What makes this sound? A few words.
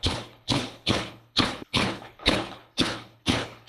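airsoft pistol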